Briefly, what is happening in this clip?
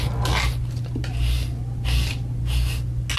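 Heated ceramic straightening brush drawn through a beard.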